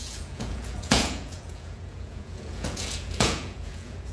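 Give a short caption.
Cavalry trooper's boots stamping on stone paving as he marches, halts and comes to attention: four sharp, echoing heel strikes.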